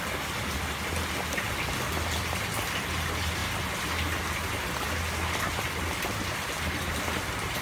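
Pot of salted water boiling hard around potatoes: a steady hiss and bubbling. A fork poked in among the potatoes gives a few faint clicks against them and the pot.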